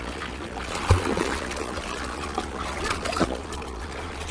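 Shallow river water splashing and sloshing as dogs wade in from the bank, with small scattered splashes and one sharper thump about a second in.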